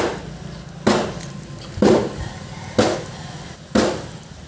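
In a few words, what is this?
rooster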